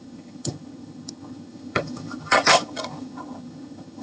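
Steel needle-nose pliers handled and laid on a wooden tabletop: a few sharp, light clicks and knocks, the loudest pair a little before the middle, over a faint steady low hum.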